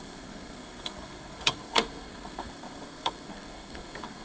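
A handful of sharp, irregular metallic clicks and taps, two of them louder close together about two seconds in: a new machined flange for the lathe chuck knocking against the threaded spindle nose of an Emco Unimat SL lathe as it is fitted by hand.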